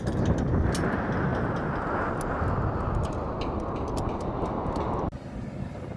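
Wind blowing across the camera's microphone high on an exposed tower: a heavy rushing noise with scattered sharp clicks, cutting off abruptly about five seconds in to a quieter hiss.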